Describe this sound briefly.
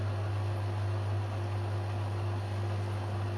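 Two LG front-loading washing machines running a wash, a steady hum with laundry tumbling in the drum.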